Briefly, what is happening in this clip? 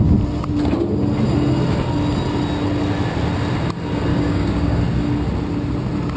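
Bicycle riding through city traffic, heard from a handlebar-mounted GoPro: a steady rumble of tyres and wind on the camera.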